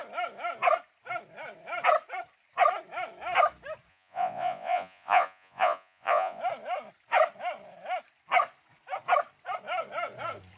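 Hunting dog barking steadily and rapidly, about two barks a second, each bark wavering in pitch.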